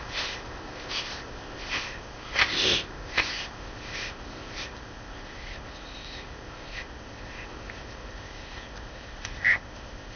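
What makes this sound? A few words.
cat brush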